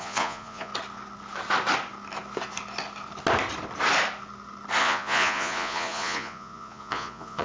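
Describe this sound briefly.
Cardboard retail box being opened and handled: scattered taps, clicks and scrapes of cardboard and plastic.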